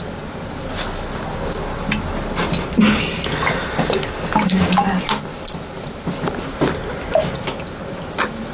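Shallow water in a sink splashing and dripping while a hedgehog is scrubbed with a toothbrush: scattered small splashes and clicks over a steady low hiss, the loudest about two and a half seconds in.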